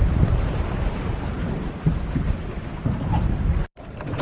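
Wind buffeting the microphone and water rushing along the hull of a small boat running at speed. It cuts off suddenly near the end, giving way to a much quieter sound of the boat stopped on the water.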